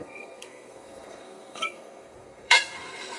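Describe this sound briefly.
Metal clinks and knocks as a steel strip and a jack are handled and positioned under a van's wheel.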